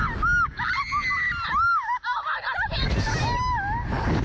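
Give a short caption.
Two young women on a slingshot ride screaming and shrieking with laughter.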